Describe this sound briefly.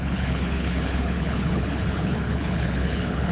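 Hyundai wheeled excavator's diesel engine running steadily under load as it works, an even low drone.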